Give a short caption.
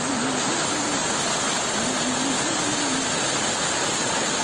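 Water pouring down a rocky waterfall close by: a loud, steady rush of white water.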